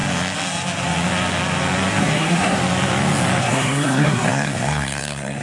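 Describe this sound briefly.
Several small dirt-bike engines racing together, their revs rising and falling over one another without a break.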